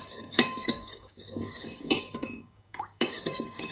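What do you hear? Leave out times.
Metal spoon stirring a sauce in a ceramic bowl, clinking against the sides.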